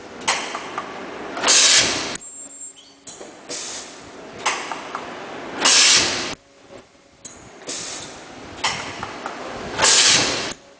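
Ultrasonic plastic lid-welding machine cycling three times, about every four seconds. Each cycle starts with a click and a softer steady hiss and ends in a short, loud hiss.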